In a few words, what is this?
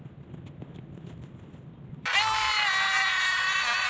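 brush cutter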